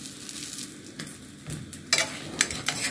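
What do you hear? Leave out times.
Metal fork scraping and clicking against a non-stick frying pan as a roti is lifted and turned over, over a faint sizzle of the roti frying.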